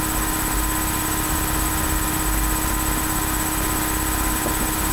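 Room tone: a steady low hiss with a faint electrical hum and thin steady whine, with no distinct sounds.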